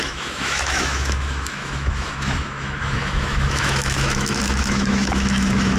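A baitcasting reel being handled and cranked after a bite, with a few short clicks, over wind noise on the microphone. A steady low hum grows louder in the second half.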